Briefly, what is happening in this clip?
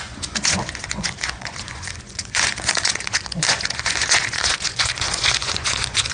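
Crinkle-paper toy crackling as a Shih Tzu chews and mouths it, in bursts of dense crackling with short pauses between them.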